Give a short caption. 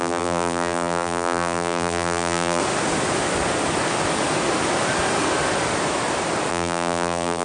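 Atlantic ocean surf breaking on a sandy beach.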